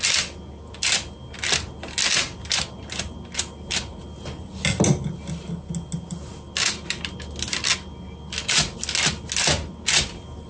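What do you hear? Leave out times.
A kitchen knife scoring soft dough on a parchment-lined metal baking tray makes irregular light clicks and taps as the blade meets the paper and the tray.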